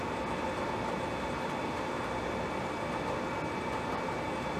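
Steady jet engine drone: an even rushing noise with a constant whine held at one pitch.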